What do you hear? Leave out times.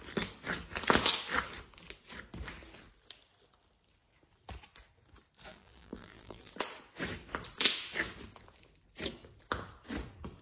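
Hands squeezing, stretching and pressing a glossy clay slime.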